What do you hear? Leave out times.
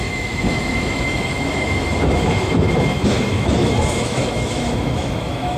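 Iyotetsu 5000-series low-floor tram pulling away and running off along the track.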